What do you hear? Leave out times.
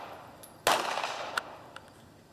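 Handgun shots at steel targets: about twenty shots in uneven strings with short pauses between.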